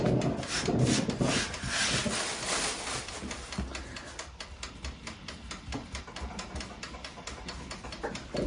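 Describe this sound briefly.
Lahmacun dough being worked by hand.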